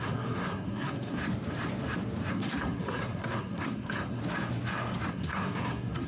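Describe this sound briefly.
Gloved hands spinning a new oil filter onto its threaded engine mount by hand.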